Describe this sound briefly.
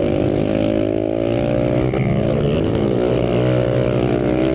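Small pit bike engine ridden at race pace, revving up and easing off again and again. Its pitch climbs on the throttle and drops back each time the throttle closes, with a few short lulls along the way.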